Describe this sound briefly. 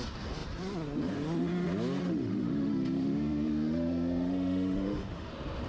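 Enduro dirt bike engine revving up and down over and over, heard close up from the rider's own camera.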